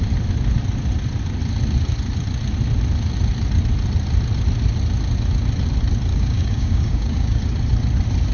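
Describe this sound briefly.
Ferguson tractor engine running steadily as it pulls a mounted plough through the soil.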